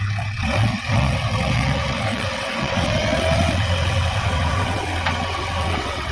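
JCB backhoe loader's diesel engine running steadily while the machine drives and carries a bucket load of earth.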